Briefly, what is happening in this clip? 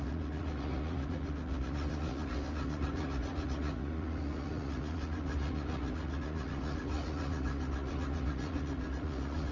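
Small strokes of an abrasive rubbed back and forth over the metal frets of a 5-string bass guitar, smoothing out file and tool marks. A constant low hum runs underneath.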